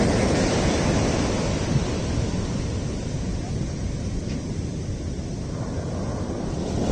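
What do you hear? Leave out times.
Sea surf breaking and washing up a sandy beach: a steady rushing noise that swells and eases, with two quieter lulls between the louder sets of waves.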